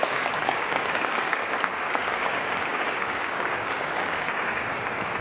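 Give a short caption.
Audience applauding, many hands clapping steadily.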